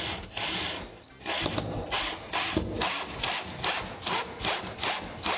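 Cordless drill/driver driving a screw through a door stopper into a wooden baseboard: one long run of the motor, then short pulses of the trigger about three a second as the screw seats.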